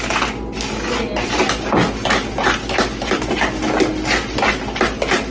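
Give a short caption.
Fork beating thick cornbread batter in a bowl.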